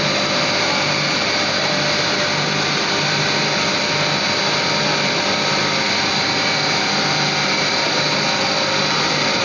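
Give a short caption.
Kabra blown film extrusion line running, a loud, steady machine whir from its motors and the blower feeding the air ring. Several constant hum tones sit within it.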